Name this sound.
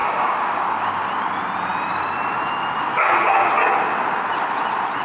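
dog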